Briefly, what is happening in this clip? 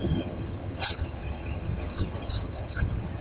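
Mostly near silence, with a few faint, short scratchy strokes of a blade cutting the model's engine template.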